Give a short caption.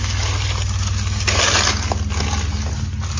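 A motor runs with a steady low hum under loud rushing noise.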